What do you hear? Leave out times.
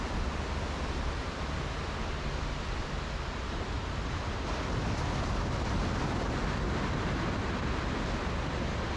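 Small waves breaking and washing up a sandy beach.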